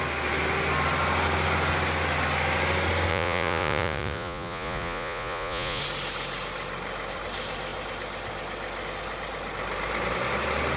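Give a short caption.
Caterpillar D25D articulated dump truck's diesel engine running, its pitch rising and falling several times.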